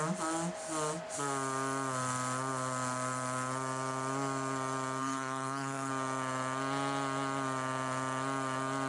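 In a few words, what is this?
vibrator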